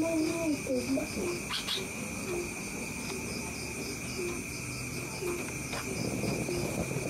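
Crickets trilling steadily. A faint voice-like warble comes early, then soft low notes repeat about twice a second.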